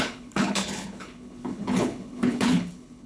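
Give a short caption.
Irregular plastic clicks, knocks and rattles as hands work the parts inside a Geberit concealed cistern's flush-plate opening, some sharp and loud, over a faint steady low hum.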